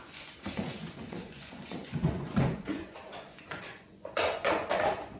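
Light knocks and plastic clatter as a plastic salad spinner is handled and its lid lifted off: scattered taps, with a cluster of sharper clicks near the end.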